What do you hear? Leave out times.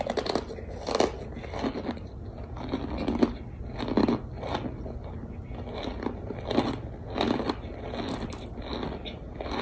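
A person chewing a mouthful of pressed cornstarch chunk close to the microphone.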